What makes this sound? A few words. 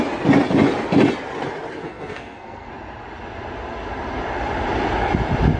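train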